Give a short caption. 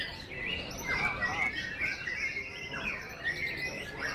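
White-rumped shamas singing without pause.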